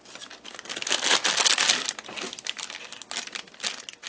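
Crinkling and crackling of a shiny black plastic blind bag being handled and worked open by hand, densest about a second in.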